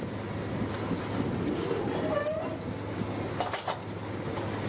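Drilling rig machinery running with a steady low hum and a mechanical clatter. A brief squeal comes a little before halfway, and a few sharp clanks come about three and a half seconds in.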